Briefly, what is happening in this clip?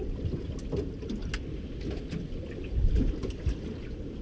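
Gear being handled aboard a small boat: scattered knocks, clicks and clatter over a steady low rumble.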